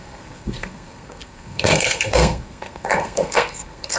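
A handful of light knocks and clicks from hands handling a cardboard model and its small plastic parts. They start about two seconds in, after a nearly quiet stretch.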